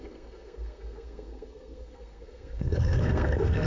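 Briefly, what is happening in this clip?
Scuba diver breathing through a regulator underwater.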